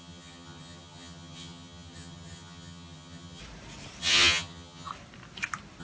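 Pencil drawing faintly on sketchbook paper. About four seconds in comes one louder scratchy sound lasting about half a second, then a few light clicks.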